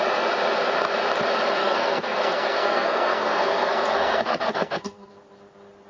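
Portable AM radio giving loud, even static hiss while the transmitter is off-air during the power-supply swap. About four and a half seconds in, a few crackles come as the transformer-based supply is plugged in. The hiss then drops away to a quiet, steady 100 Hz mains hum carried on the signal from that supply.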